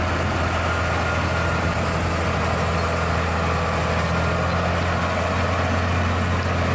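Heavy Scania truck's diesel engine running with a steady low drone as it hauls two loaded side-tipper trailers slowly along a gravel road.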